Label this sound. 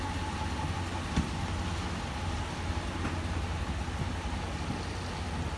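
truck engine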